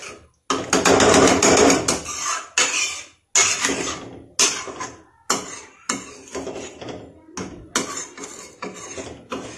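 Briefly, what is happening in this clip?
Slotted steel spoon scraping and stirring thick lentil dal in a steel kadhai, in irregular strokes with short pauses between them.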